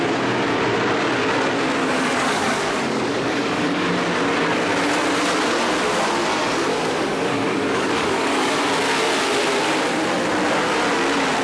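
WISSOTA Modified stock car V8 engines running hard at racing speed: a loud, steady drone that rises and falls slightly in pitch.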